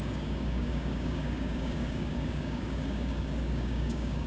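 Steady low hum and rumble inside the cab of a Seibu 20000 series electric train standing at a station platform.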